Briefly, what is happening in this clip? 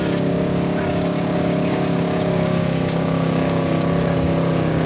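1978 Chevrolet pickup's engine pulling a weight-transfer sled under load.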